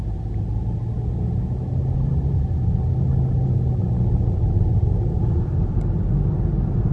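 Steady low rumble of road and engine noise inside a moving car's cabin, growing slightly louder.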